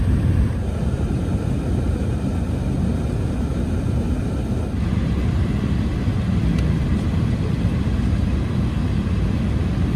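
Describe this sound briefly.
Steady low rumble of cabin noise inside an Airbus A380 airliner taxiing.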